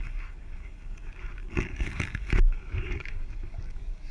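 Rustling and knocks from a pole-mounted GoPro being handled and moved around, with a sharp knock about two and a half seconds in as the loudest sound.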